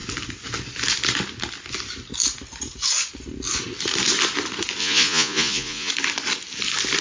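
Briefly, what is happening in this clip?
Crisp packet crinkling and rustling as a hand goes in and out of the bag for crisps.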